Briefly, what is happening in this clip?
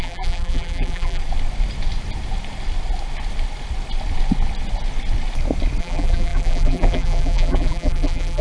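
Underwater river ambience recorded with the camera submerged: a muffled, steady low rumble of flowing current.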